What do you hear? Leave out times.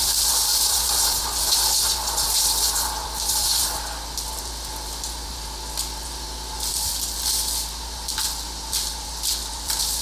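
High-pressure sewer jetter at work in a drain pipe: water hissing and spraying from the nozzle as the hose is fed in, over a steady high whine and a low hum.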